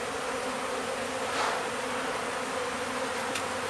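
Honey bees buzzing, a faint steady hum from a colony crawling over an open hive box. A single sharp click comes near the end.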